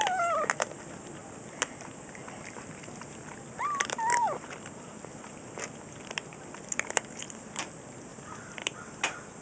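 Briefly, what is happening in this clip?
Kittens growling over their dry kibble while they eat: several drawn-out calls that slide down in pitch.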